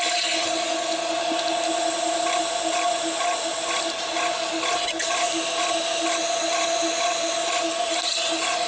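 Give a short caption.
CNC 6040 router milling an aluminium plate.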